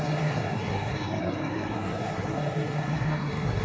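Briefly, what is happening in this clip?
Komatsu PC400LC demolition excavator's diesel engine running steadily.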